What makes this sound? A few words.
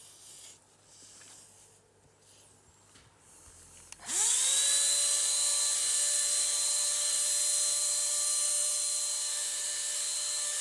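paint sprayer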